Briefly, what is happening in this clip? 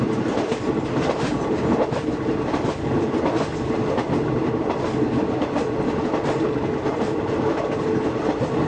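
A passenger train running along the track, heard from inside a carriage: the steady noise of the wheels on the rails and the moving coach.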